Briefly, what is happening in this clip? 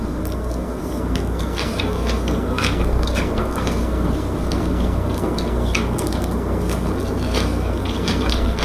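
Close-up chewing and mouth sounds of someone eating a mouthful of coleslaw and macaroni salad: soft wet smacks and small crunchy clicks over a steady low hum.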